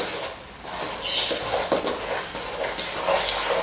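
Hands mixing a wet, sticky sourdough roll dough in a stainless steel bowl: faint, irregular squishing with small knocks, with a brief lull a little under half a second in.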